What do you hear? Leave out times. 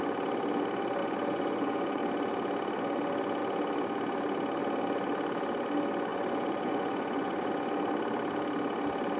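Film projector running steadily, its motor and film transport making an even mechanical noise with no change across the scene cuts.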